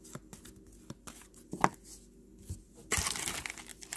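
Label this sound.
foil wrapper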